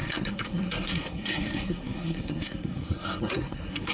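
Wind buffeting the camera microphone, an uneven low rumble, with several sharp clicks and knocks of handling on a boat deck.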